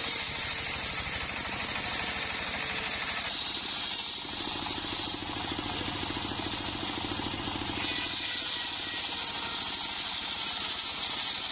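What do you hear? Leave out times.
Homemade belt-driven circular saw bench running steadily, its engine and spinning blade cutting acacia wood. The sound shifts several times as the cut changes.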